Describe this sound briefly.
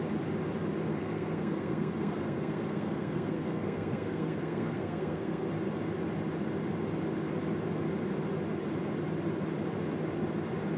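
Cessna P210 Centurion's engine and propeller droning steadily, heard inside the cabin in flight.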